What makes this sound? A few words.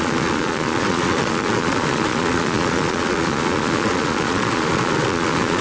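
river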